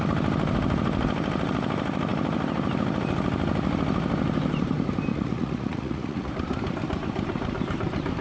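Kubota RT155 single-cylinder diesel engine of a two-wheel walking tractor running steadily under load as it pulls a disc plough and cage wheels through flooded paddy mud. It grows a little quieter in the second half as the machine moves away.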